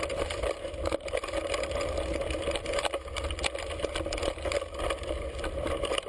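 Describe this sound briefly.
Mountain bike descending a dirt singletrack, heard from a handlebar-mounted camera: steady wind buffeting on the microphone and tyre rumble over dirt and rock, with frequent rattles and knocks from the bike.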